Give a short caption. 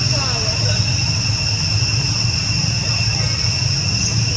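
Steady high-pitched insect drone held at two even tones, over a low steady rumble.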